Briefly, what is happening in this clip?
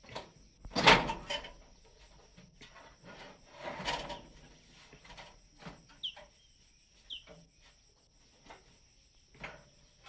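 Gutter work: irregular knocks, bangs and short scrapes as gutter sections and brackets are handled and fixed in place.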